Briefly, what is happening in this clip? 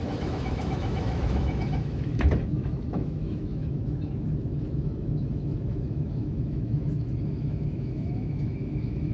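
Interior of a Bombardier Movia C951 metro train at a station.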